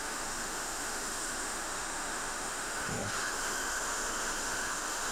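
Hot air rework station blowing at maximum airflow and 500 °C, a steady hiss, as it heats a shorted MOSFET on the circuit board to melt its solder for removal.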